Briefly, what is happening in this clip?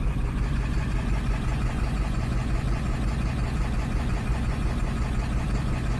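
A 7.3 L Power Stroke turbodiesel V8 idling steadily, heard from inside the cab with the windows down.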